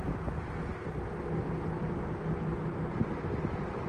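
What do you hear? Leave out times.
Twin-turbo 3.5-litre V6 of a Hennessey-tuned 2021 Ford F-150 Raptor idling steadily, with a couple of brief knocks.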